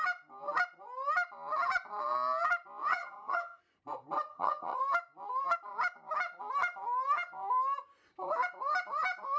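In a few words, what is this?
goose call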